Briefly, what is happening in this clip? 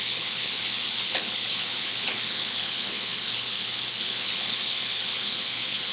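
Steady airflow hiss from a surgical smoke evacuator drawing in air at the laser site, with a faint steady high whine running through it.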